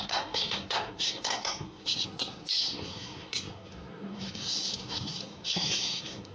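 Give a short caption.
Corrugated cardboard being folded, creased and pressed flat against a hard floor by hand: repeated scratchy scrapes and rustles.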